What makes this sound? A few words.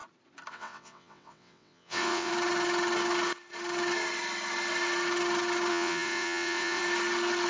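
lathe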